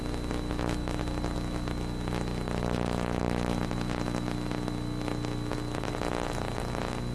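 Steady hiss and electrical hum of an old broadcast videotape's sound track, with faint, indistinct background noise swelling briefly around the middle and again near the end.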